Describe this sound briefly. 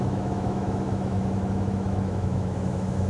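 Cirrus SR22T's turbocharged six-cylinder engine and propeller droning steadily, heard inside the cockpit on final approach.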